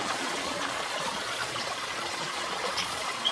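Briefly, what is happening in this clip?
Steady rushing of running water, as from a stream or water feature flowing into a pond.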